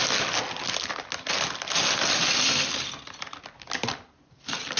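A plastic LEGO parts bag crinkling as it is pulled open, with small plastic bricks clattering and clicking out onto the table. Both sounds stop briefly a little after four seconds in.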